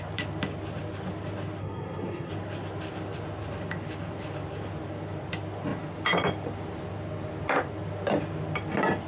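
A metal spoon clinking a few times against a small ceramic bowl while stirring a liquid, then, a few seconds later, four loud knocks and clatters of tableware and a metal mesh colander being moved and set down on a cutting board.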